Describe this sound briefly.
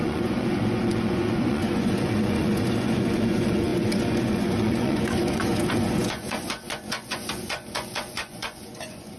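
Steady fan hum in a food-truck kitchen.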